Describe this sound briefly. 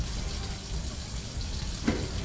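Water spraying in a steady rushing stream from a thin hose.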